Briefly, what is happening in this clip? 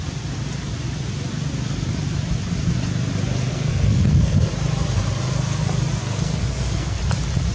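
Steady outdoor background noise.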